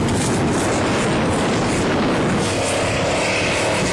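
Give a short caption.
Pickup truck engine running hard as the truck, stuck in deep wet snow, spins its light rear wheels trying to drive out. The sound is loud and steady.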